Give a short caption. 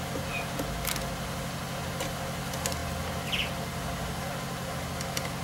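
A steady low mechanical drone, with a few faint clicks and taps as a screwdriver works the screws of a speaker grille and the grille is lifted off.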